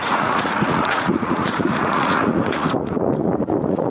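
Footsteps crunching on a gravel and dirt surface, a steady run of short irregular steps, with wind buffeting the camera microphone.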